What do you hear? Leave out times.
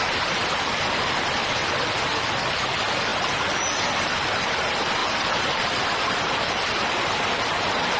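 Steady, even hiss of outdoor background noise with a constant high, thin drone on top; no distinct bird calls.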